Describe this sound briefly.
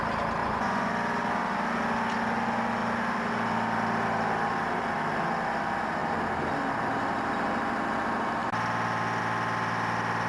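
The crane's engine runs steadily at idle.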